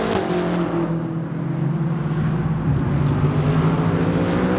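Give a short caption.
Several GT race cars passing in succession, their engines rising and falling in pitch as they brake, shift and accelerate through a corner.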